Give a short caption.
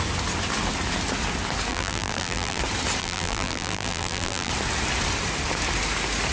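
Steady rain falling on wet pavement and surrounding surfaces: an even hiss dotted with the ticks of individual drops, over a low rumble.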